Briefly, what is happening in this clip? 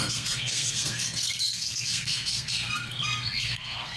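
African grey parrot chirping in many short, high bursts, with a couple of sharp clicks.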